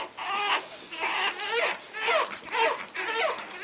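Pug puppy whining, a string of short high-pitched cries that fall in pitch.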